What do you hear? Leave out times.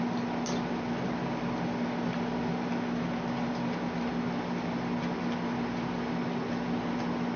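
Steady machine hum with a constant low tone.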